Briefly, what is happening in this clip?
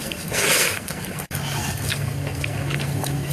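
People eating rice and curry with their hands: chewing and mouth smacks, with scattered small clicks of fingers mixing rice on a steel plate. A low steady hum runs underneath.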